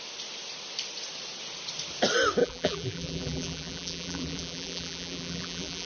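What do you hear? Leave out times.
Heavy rain falling steadily, a dense hiss of drops on surfaces.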